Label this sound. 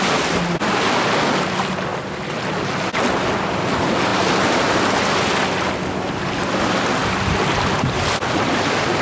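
lake waves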